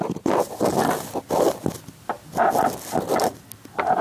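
Close handling noise: a quick, uneven series of rustling, rubbing and scraping scuffs.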